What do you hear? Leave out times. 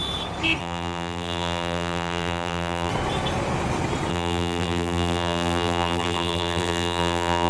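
Busy street traffic of auto-rickshaws, motorbikes, buses and cars running steadily, with frequent short high-pitched horn toots sounding throughout.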